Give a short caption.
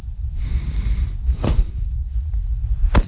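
Low rumbling handling noise and rustling bedding against a body-worn action camera's microphone.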